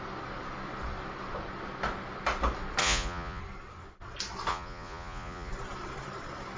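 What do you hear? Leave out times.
A rider starting to pedal on an indoor bike trainer: a steady hum with sharp clicks and knocks scattered through it.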